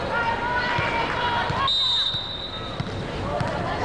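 Volleyball arena crowd noise with voices, and a few dull thuds of a volleyball bounced on the court floor as the server gets ready to serve.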